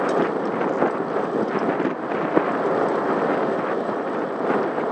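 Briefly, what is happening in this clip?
Steady rushing of wind on the microphone and tyres on tarmac from a bicycle riding along a road.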